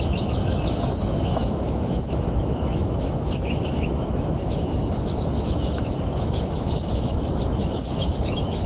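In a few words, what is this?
bird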